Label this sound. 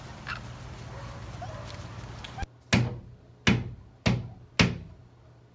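turkey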